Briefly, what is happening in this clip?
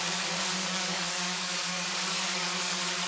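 Large hexacopter hovering: its six electric motors, run by Castle Creations Phoenix Edge 100 speed controllers, and propellers make a loud, steady buzzing hum.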